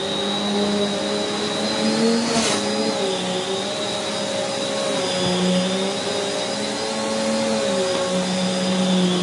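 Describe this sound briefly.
Prolux X8 Elite backpack vacuum running with its EBK360 power nozzle on carpet: a steady motor hum with a high whine, the pitch wavering slightly now and then.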